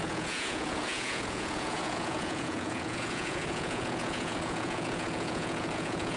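Briggs & Stratton 18.5 HP I/C twin-cylinder riding-mower engine running steadily through custom open header pipes, loud.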